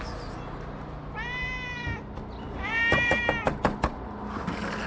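Orange-and-white cat meowing twice, the second meow louder, followed by a few sharp clicks.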